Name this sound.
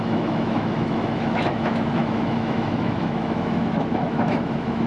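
wrecker engine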